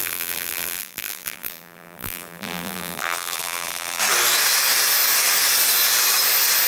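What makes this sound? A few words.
welder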